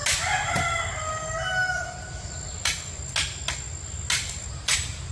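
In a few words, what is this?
rooster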